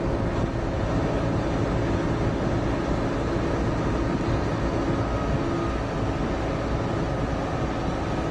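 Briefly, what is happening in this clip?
Boat's diesel engine running steadily: a constant hum in several steady pitches over a rushing noise.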